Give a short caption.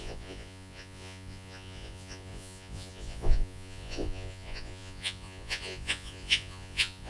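A child chewing a mouthful of jelly beans, close to the microphone.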